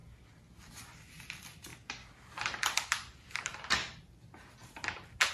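Paper pages of a picture book being turned and handled: a run of short, soft rustles and flicks, strongest about halfway through and again near the end.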